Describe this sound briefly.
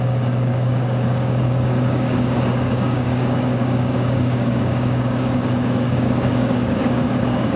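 Extra aerobatic plane's six-cylinder Lycoming AEIO-580 engine and propeller running at a steady drone in flight, heard from inside the cockpit together with rushing air.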